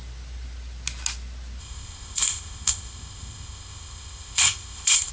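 Plastic spatula clicking and tapping against a plastic eyeshadow palette as it digs into the pressed glitter eyeshadow: a handful of short sharp clicks at irregular gaps, the loudest about four and a half seconds in, over near silence.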